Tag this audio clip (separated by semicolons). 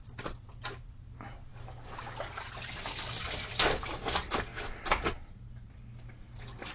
spatter; squelch; wet; squish; splatter